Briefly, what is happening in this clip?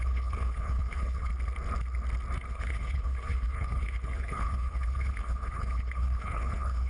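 Mountain bike riding along a snowy trail, heard through a camera mounted on the bike: a steady, heavy rumble of wind and trail vibration, with a few faint clicks.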